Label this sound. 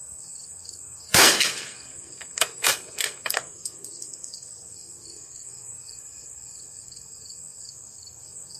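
rifle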